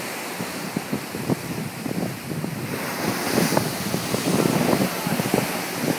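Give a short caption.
Wind buffeting the microphone in uneven low gusts over the steady rush of waves on the open sea.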